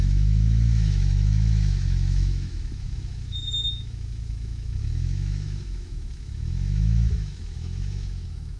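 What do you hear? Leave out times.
Land Rover Discovery engine revving up and down repeatedly as the vehicle crawls over a rock slab.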